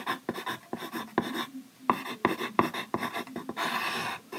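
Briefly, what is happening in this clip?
Pencil sketching on paper: short, irregular scratching strokes with brief pauses between them.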